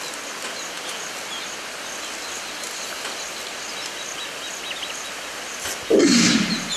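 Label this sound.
chimpanzee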